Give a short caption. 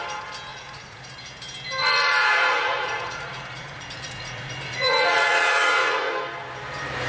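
A train horn blows three long blasts, a short one and a final long one: the long-long-short-long warning for a grade crossing.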